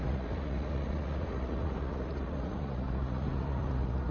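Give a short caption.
Car driving on a highway, heard from inside: a steady low road and engine rumble with a held low hum.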